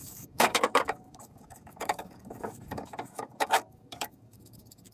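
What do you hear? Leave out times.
Scraping, rubbing and light knocks of hand work with sheets of thick paper gasket material and a metal seal-housing flange on a truck tailgate.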